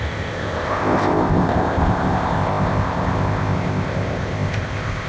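Outdoor road traffic noise: a vehicle passing, swelling about half a second in and fading after the middle, over a steady low hum.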